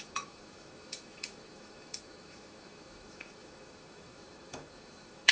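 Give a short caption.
Kitchen utensils clinking and tapping against dishes and pans in scattered, separate strikes.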